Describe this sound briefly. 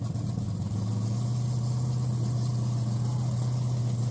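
Drag car's V8 engine idling steadily.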